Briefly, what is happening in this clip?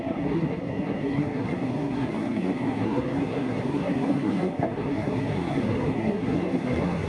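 Express passenger train running on the rails, heard from beside the coach: a steady rumble of wheels and running gear.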